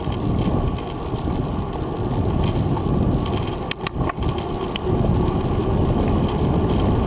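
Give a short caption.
Wind buffeting and road rumble picked up by a handlebar-mounted GoPro Hero 2 on a mountain bike rolling along a paved trail: a loud, muffled, fluctuating rush.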